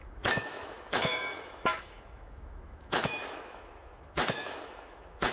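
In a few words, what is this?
pistol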